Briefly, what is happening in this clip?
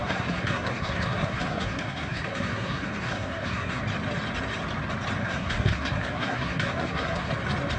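Diesel engine of heavy earthmoving equipment running steadily.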